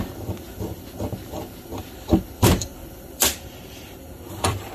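A brake caliper being handled and turned over on a metal workbench: a few sharp knocks and clicks of metal on metal, the loudest about two and a half and three and a half seconds in.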